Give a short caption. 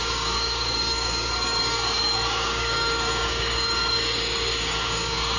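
Eufy HomeVac H11 Pure cordless handheld vacuum cleaner switching on.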